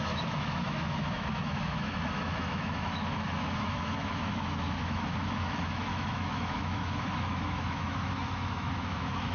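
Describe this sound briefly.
Heavy diesel engine of a Shantui crawler bulldozer running steadily under load as it pushes dirt.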